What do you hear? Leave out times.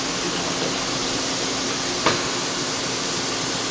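Machine-shop background noise: a steady hiss with a low hum, broken by a handful of sharp clanks and knocks.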